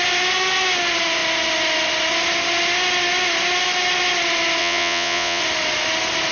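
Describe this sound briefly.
Brushed motors and propellers of a small FPV micro quadcopter whining steadily, the pitch wavering slightly with throttle.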